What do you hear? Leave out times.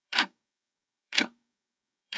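A clock ticking.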